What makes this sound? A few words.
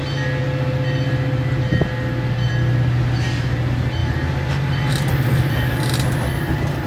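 commuter train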